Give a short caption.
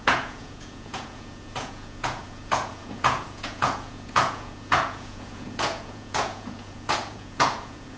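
Wicker shoots being woven into a lobster pot.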